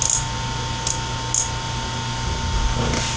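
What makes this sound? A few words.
computer mouse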